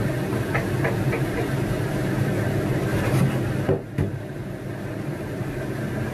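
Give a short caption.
Kitchen range hood fan running with a steady low hum, with a few knocks and clicks of handling.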